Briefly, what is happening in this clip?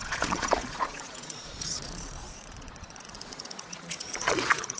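Irregular bursts of water splashing as a freshly hooked trout is played at the surface, over steady wind noise on the microphone.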